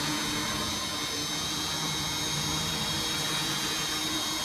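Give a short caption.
Quadcopter's electric motors and propellers whirring steadily as it hovers and flies low, a continuous hum with a slight waver in pitch.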